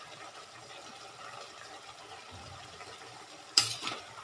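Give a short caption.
Pork sizzling and simmering in soy sauce in an aluminium wok, a steady hiss.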